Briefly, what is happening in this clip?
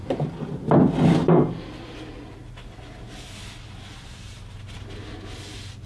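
A metal can of boiled linseed oil and a paper towel being handled to wet the towel with oil.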